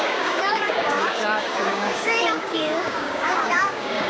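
A crowd of children chattering at once, many high voices overlapping with no one voice standing out.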